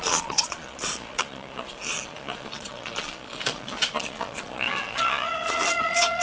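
A rooster crowing once, about four and a half seconds in: a long held call that falls away in pitch at the end. Under it and before it, eating sounds with small clicks of chopsticks against a bowl.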